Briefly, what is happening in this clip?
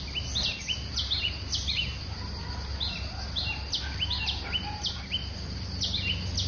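Birds chirping rapidly and without pause over a steady high-pitched insect drone, with occasional soft slaps of wet mud being pressed onto a wall by hand.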